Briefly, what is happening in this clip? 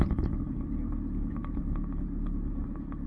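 Off-road 4x4 driving slowly over rough ground: a steady low engine rumble with frequent knocks and rattles.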